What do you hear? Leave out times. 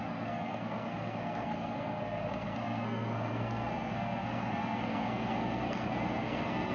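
Small diesel switcher locomotive's engine running steadily as it hauls a train of tank cars.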